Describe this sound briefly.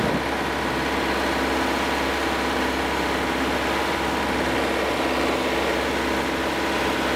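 Hürlimann D70 tractor's diesel engine running steadily while driving, heard close from the driver's seat.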